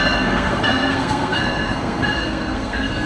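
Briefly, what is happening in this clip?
Amtrak train hauled by a Siemens ACS-64 electric locomotive passing at speed.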